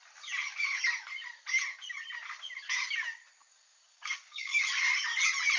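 A flock of yellow-faced parrots (Alipiopsitta xanthops) calling, many calls overlapping. They stop for about a second a little past halfway, then start again and grow louder near the end.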